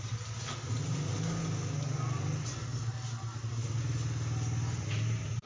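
An engine or motor running steadily with a low, throbbing hum, broken off by a sudden cut near the end.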